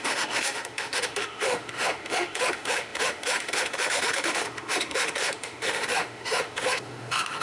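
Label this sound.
file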